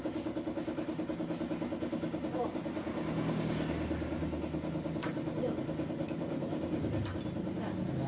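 An engine running steadily in the background, with a few sharp metallic clicks of hand tools working on an opened motorcycle cylinder head while the rocker arms are being removed.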